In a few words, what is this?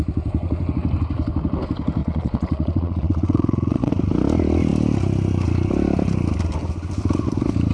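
dirt bike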